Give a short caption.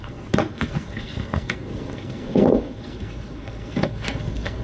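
Small clicks and knocks of laptop DDR4 SO-DIMM memory modules being handled: sticks unclipped from their slots and set down on a tabletop.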